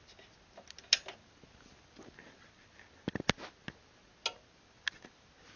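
Sharp clicks and knocks from QSC rack power amplifiers being switched on: the power switches and the amps clicking in, about a dozen clicks in small clusters over a few seconds. The loudest come about one and three seconds in.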